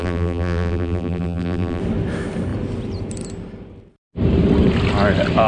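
Wind on the microphone, a steady low rumble with a constant hum running beneath it. The sound fades and cuts out briefly about three and a half seconds in, then returns.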